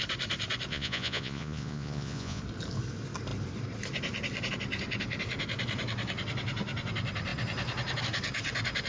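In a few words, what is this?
dog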